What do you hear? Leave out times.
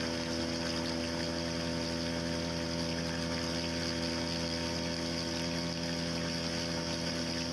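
Gamefisher 3.0 hp two-stroke outboard motor running steadily under way.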